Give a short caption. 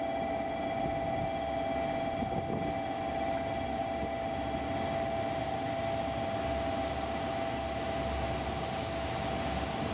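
A JR Kyushu KiHa 185 diesel railcar pulling into the station.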